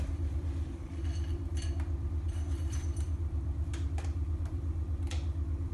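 Light clicks and clinks of a small handheld bowl as crushed Oreo cookie pieces are picked from it by hand and placed on the ice cream mixture, a handful of separate taps, over a steady low hum.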